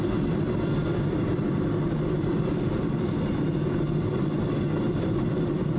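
Aluminum-melting foundry furnace running with a steady roar. There is no popping: the aluminum pans thrown into the pot have burned down and the melt is clearing.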